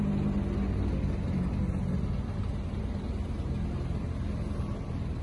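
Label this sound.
engine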